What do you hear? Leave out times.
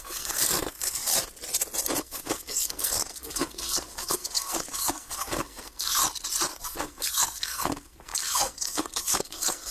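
Thin balloon ice being bitten and chewed: a dense, continuous run of sharp cracks and crunches as the brittle sheets break.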